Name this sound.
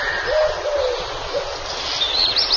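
bird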